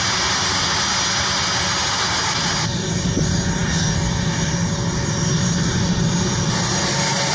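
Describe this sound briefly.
Jet aircraft engines running steadily on the ground, the A-10's twin turbofans, heard as a continuous rushing noise.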